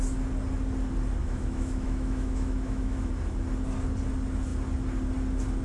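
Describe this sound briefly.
Cargo ship's diesel engines running, a steady low drone with a constant hum.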